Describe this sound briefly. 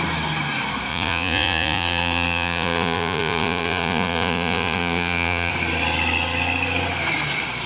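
Caterpillar D6R XL bulldozer's diesel engine running hard as the machine clears ground.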